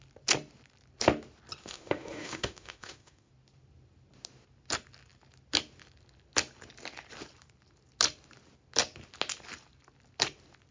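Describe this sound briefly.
Hands kneading and poking into a large batch of glossy slime mixed with clay, giving irregular sharp clicks, pops and crackles, with denser crackling stretches between short quiet pauses.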